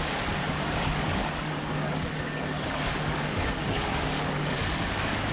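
Engine of a moving vehicle running steadily, a low even hum under loud rushing wind on the microphone.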